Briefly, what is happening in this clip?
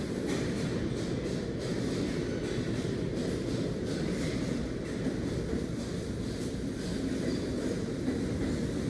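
New York City subway No. 6 local, a train of R142A cars, pulling out of an underground station and picking up speed alongside the platform. It makes a steady rumble of wheels and traction motors with rail-joint clickety-clack.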